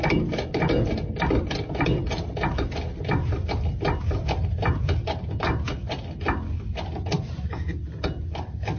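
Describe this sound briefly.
Hydraulic trolley jack being pumped.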